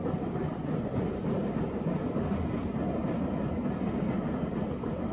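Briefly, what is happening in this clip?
Heritage steam railway carriage running steadily along the track: the noise of its wheels on the rails, heard from inside the wood-panelled compartment.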